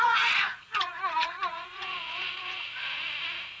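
A short, loud burst, then a high, wavering wail like a woman's voice, drawn out for about three seconds and stopping just before the end.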